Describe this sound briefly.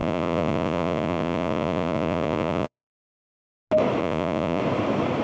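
Steady rushing noise on the live launch-pad audio feed.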